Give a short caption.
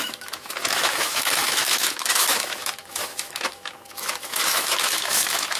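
Plastic snack bag of shrimp crackers crinkling and rustling.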